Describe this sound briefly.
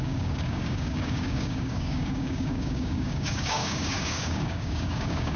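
Steady rumble of an East German-built EL2 electric locomotive and its coal wagons rolling along the track, heard from inside the cab.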